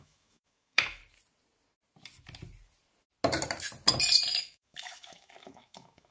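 Glass knocks on a table, a glass beer bottle is opened, then beer is poured into a glass tumbler near the end.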